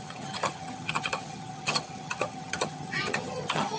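Keystrokes on a TI-99/4A Home Computer keyboard: irregular clicks, a few a second, as a command is typed. A faint steady tone runs underneath.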